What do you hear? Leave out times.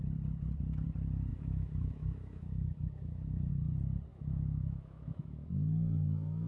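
Yamaha MT-09 motorcycle engine and exhaust heard from the rider's seat, running under changing throttle in traffic with several brief drop-offs.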